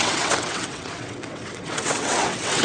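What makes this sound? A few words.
fabric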